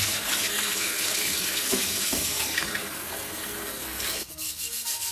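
Kitchen tap running full onto a steel cleaver in a stainless steel sink, water splashing steadily as the blade is rinsed. About four seconds in, the water stops and a quick run of short, evenly spaced strokes takes over.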